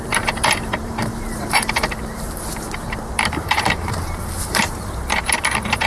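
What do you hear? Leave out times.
Ratchet wrench clicking and metal tools clinking in irregular short bursts as the nozzle nut of a Delphi diesel injector is worked loose. The nut is stiff because its thread was sealed with adhesive.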